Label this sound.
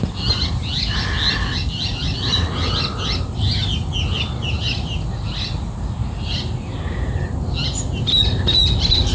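birds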